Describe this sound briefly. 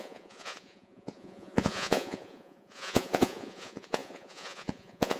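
Aerial fireworks going off.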